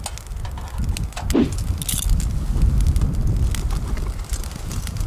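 Scattered crackles and light clicks from a Dutch oven cooking over a small charcoal grill while a utensil works in the pot, over a steady low rumble. About a second in there is one louder, short sound that falls in pitch.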